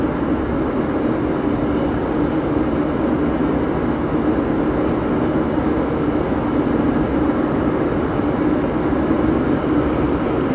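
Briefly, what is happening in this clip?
Steady, unchanging drone of a boat's motor running.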